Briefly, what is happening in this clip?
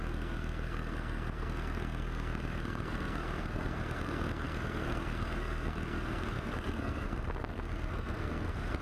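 Single piston engine of a Cessna jump plane running steadily in flight, with heavy wind rush on the tail-mounted camera.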